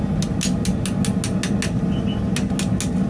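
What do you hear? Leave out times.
Steady machine hum of the smithy with runs of rapid light metallic clicking and a few sharper metal knocks, as a hot split bar is twisted in a leg vise with a twisting wrench.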